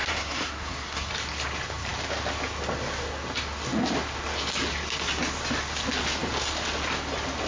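Thin Bible pages being turned and leafed through, as scattered soft rustles and small clicks, with a louder low sound about four seconds in. A steady low hum runs underneath.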